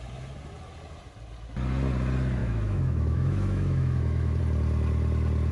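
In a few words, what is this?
car engine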